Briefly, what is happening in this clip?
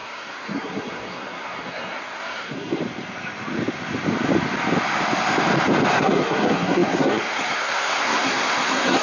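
Fire engine on an emergency run driving past.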